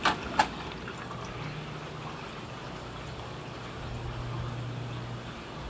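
Steady fish-room background of aquarium water running and a low hum of pumps, with two sharp clicks about half a second in.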